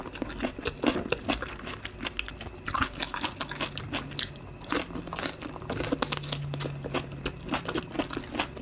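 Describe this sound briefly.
Close-miked mouth sounds of eating steamed vegetables and sticky rice: continuous crunching and wet chewing, with many small sharp crackles.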